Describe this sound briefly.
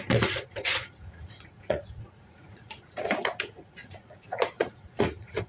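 Irregular light clicks and knocks of kitchen containers and utensils being handled.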